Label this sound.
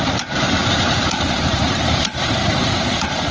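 hammer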